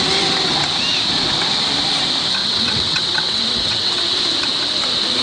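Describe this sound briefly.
Steady, high-pitched insect chorus buzzing throughout. Under it, the SCX10 III RC crawler's 35-turn brushed electric motor and gears whine faintly, rising and falling in pitch with the throttle as the truck crawls over rocks.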